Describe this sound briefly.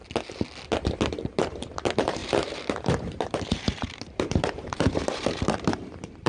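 Consumer fireworks going off without a break.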